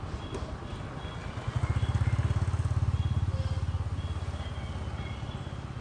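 A motorcycle engine running nearby, its low rapid pulsing swelling about one and a half seconds in and fading again as it passes.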